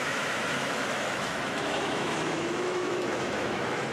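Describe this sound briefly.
Heavy road traffic on the move: trucks and cars run and pass close by, a steady mix of engines and tyre noise.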